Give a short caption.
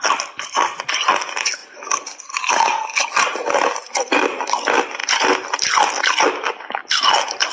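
Thin block ice heavily coated in matcha powder being bitten and chewed in big bites: a dense, continuous run of sharp crunches and cracks.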